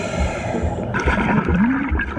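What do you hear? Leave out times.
Scuba regulator breathing underwater, picked up by the diver's own underwater camera: exhaled air gurgling out as bubbles.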